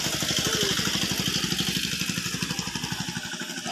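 A small engine idling with a steady, rapid pulse, thinning out near the end.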